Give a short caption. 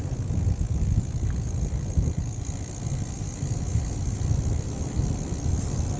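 Wind noise buffeting the microphone of a camera on a moving bicycle, with tyre and bike noise on tarmac.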